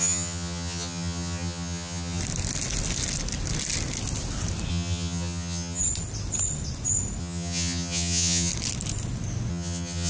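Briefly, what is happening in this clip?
Cats crunching dry kibble, with crinkles of a plastic bag.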